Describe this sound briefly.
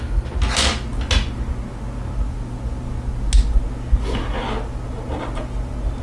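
Scattered small plastic clicks and taps as a USB Type-C adapter and a USB flash drive on an OTG cable are handled and plugged into a phone's charging port.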